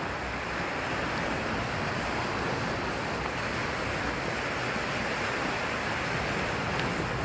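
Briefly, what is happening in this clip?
Surf breaking and washing over a rocky boulder shore, a steady rushing with wind buffeting the microphone.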